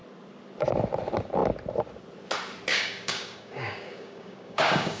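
Several light taps and clicks as the arepa dough is handled. About five seconds in, a sudden sizzle starts as the arepa goes into a hot pan of butter and keeps hissing steadily.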